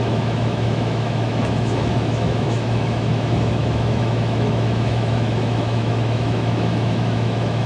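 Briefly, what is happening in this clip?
Electric passenger train running, heard inside the carriage: a steady low hum over the rolling rumble of the wheels on the rails.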